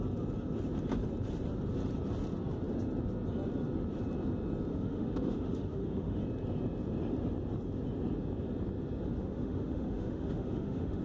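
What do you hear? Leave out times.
Airliner's jet engines at takeoff thrust, heard from inside the cabin over the wing.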